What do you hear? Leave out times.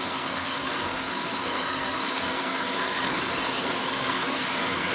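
Engine-driven portable band sawmill cutting lengthwise through a very large log, the engine running steadily under load and the blade sawing continuously through the wood.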